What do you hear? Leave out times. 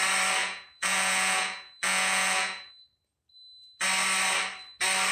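Amseco BZ54VT motor horn sounding a fire alarm in the temporal code-3 pattern.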